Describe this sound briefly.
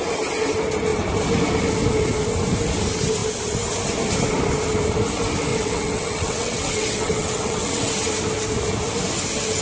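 NS VIRM double-deck electric train running past alongside the platform.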